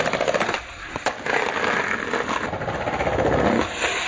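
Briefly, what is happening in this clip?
Skateboard wheels rolling over concrete skatepark ramps, with sharp clacks and knocks of the board hitting the ground and ramp edges now and then.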